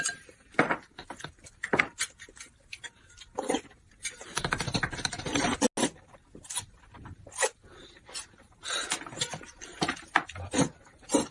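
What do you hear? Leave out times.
Close-up eating sounds: noodles slurped and chewed, with chopsticks clicking and clinking irregularly against metal and glass bowls.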